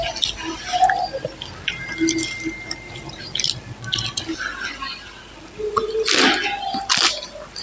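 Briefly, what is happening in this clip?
Close-up mouth sounds of a person eating: crunchy biting and chewing.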